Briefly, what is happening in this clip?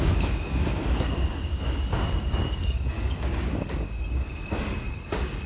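New York City Subway R160A-1 train pulling into an elevated station.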